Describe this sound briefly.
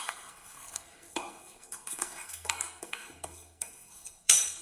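Steel spoon scraping and clinking against a stainless steel mixer-grinder jar as thick batter is scooped out into a steel bowl. The sharp clinks come at irregular moments.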